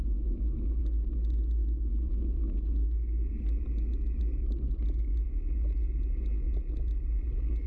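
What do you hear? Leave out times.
Wind buffeting a bike-mounted camera's microphone in a steady low rumble, over mountain-bike tyres rolling and crunching on a gravel dirt track with scattered small ticks.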